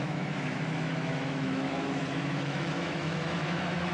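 Race car engines running together as a pack of cars circles the track, a steady sound.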